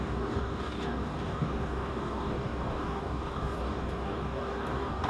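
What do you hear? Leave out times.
Steady hum of an idling car.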